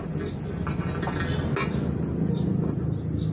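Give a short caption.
Steel harrow blades and pipe being handled: metal scraping and clinking.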